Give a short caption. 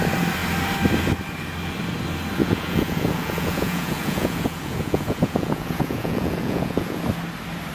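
Chiltern Railways diesel multiple unit running its underfloor diesel engines with a steady low drone as it moves out along the far track.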